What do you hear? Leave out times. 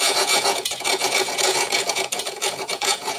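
A round file rasps back and forth in quick strokes through the hole in a steel hook wrench's handle, with a metallic ring.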